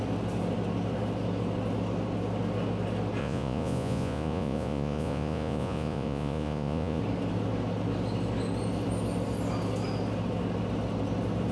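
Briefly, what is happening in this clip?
Steady mechanical hum with a low drone that holds level throughout.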